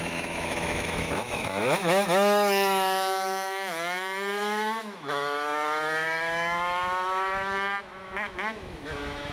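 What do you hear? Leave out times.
Cars go by on the road with a broad tyre-and-engine rumble.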